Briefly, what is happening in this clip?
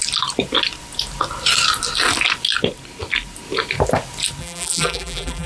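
Close-miked mouth sounds of eating ripe, juicy mango flesh by hand: wet bites, sucking, slurping and chewing of the soft fibrous fruit, in quick irregular smacks and clicks.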